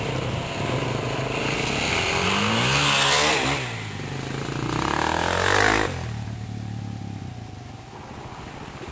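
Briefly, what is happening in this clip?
Off-road dirt bike engines revving as riders pass one after another.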